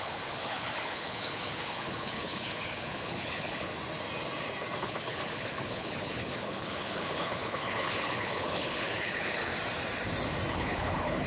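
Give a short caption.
Union Pacific intermodal freight train's flatcars loaded with trailers and containers rolling past at close range: a steady rumble of steel wheels on rail.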